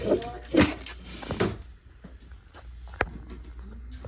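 Things being handled in a cupboard: a few short bumps and rustles in the first two seconds, then a single sharp click about three seconds in.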